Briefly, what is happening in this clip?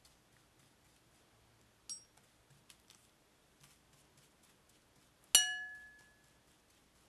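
Watercolour brush clinking against a ceramic mixing plate.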